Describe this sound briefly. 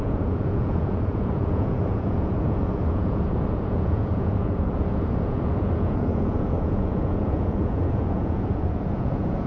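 Outboard motor of a fishing boat running at speed, with rushing water against the hull.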